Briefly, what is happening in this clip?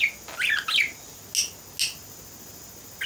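Male budgerigar chattering to its reflection in a mirror: short, broken bursts of warbling chirps and squawks.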